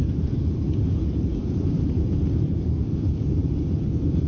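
Steady, deep rumble of a jet airliner's engines and rushing air heard inside the passenger cabin during the climb after takeoff.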